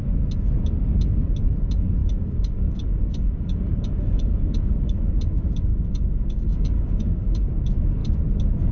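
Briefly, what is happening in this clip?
Strong gusty wind buffeting a parked car, heard from inside the cabin as a steady low rumble.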